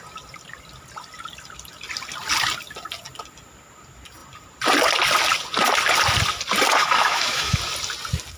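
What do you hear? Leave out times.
Water splashing and streaming off a bamboo-framed lift net as it is hauled up out of a stream.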